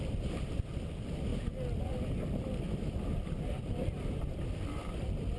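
Wind buffeting the microphone over water rushing and splashing along the hull of a T-10 racing sailboat under sail.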